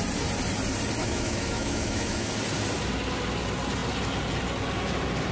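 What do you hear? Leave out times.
Claas Lexion 440 combine harvester running under load: steady engine and threshing machinery with a broad hiss.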